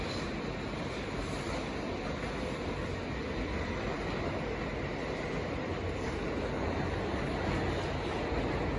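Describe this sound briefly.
R160 subway car running at speed through a tunnel, heard from inside: a steady, loud rumble of steel wheels on rail.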